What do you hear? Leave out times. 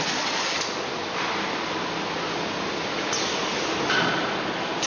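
Factory packing machinery running.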